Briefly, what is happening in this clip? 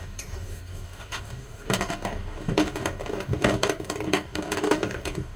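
Hands squeezing and crumbling crunchy yellow Nexo powder: soft, steady crunching and sifting.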